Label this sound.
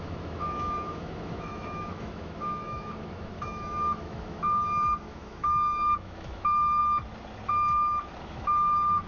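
backup alarm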